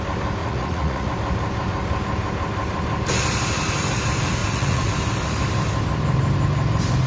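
Heavy diesel engine running and slowly growing louder. About three seconds in, a loud hiss starts suddenly, then fades and returns in short bursts near the end.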